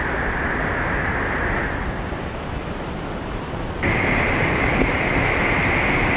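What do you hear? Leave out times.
Steady roar of whitewater rapids at the Great Falls of the Potomac.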